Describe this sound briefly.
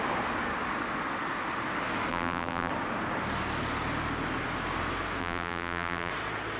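A car passing on the street.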